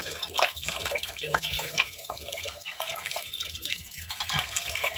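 Hands washing uncooked rice in a water-filled metal bowl: irregular swishing and sloshing of water as the grains are rubbed and stirred.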